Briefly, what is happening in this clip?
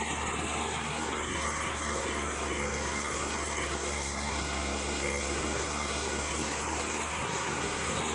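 Massey Ferguson 385 tractor's diesel engine running steadily.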